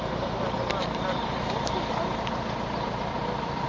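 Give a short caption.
Onlookers talking over one another, over a steady background of street and traffic noise, with a few short sharp clicks scattered through.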